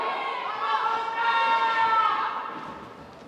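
Shouting voices in a lucha libre crowd in a large hall: two long, drawn-out calls, the second a little over half a second in, then dying down toward the end.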